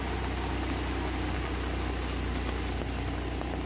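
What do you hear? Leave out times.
A vehicle's engine running steadily as it climbs a hill road, a constant low drone under a steady rush of wind and heavy rain.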